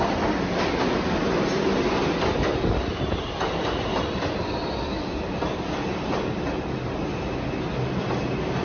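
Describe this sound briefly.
New York City subway trains running through an underground station: a steady rumble and rattle of steel wheels on the track, with high-pitched wheel squeal at times.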